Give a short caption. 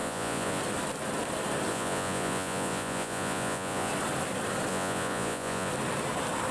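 Steady downpour of rain, with a stream of runoff water pouring from above.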